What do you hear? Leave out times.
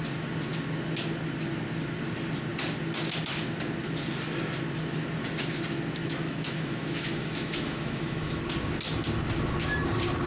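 Funicular car's departure warning.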